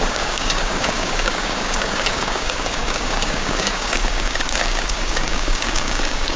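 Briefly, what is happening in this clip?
Steady rain falling.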